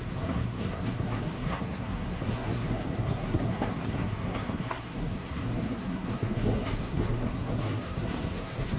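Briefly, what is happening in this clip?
Heritage railway coach running along the line, heard from an open window: a steady rumble of wheels on the rails with wind rush, and the wheels clicking over rail joints.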